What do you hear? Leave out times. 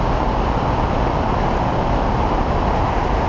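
Open-wheel single-seater race car's engine running at speed, heard onboard just behind the driver, under a heavy steady rush of wind and road noise.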